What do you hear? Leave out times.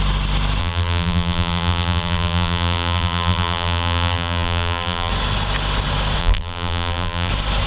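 Caterpillar C7 inline-six diesel engine of a Blue Bird school bus running as the bus drives off across a lot and comes back, its pitch shifting up and down in steps.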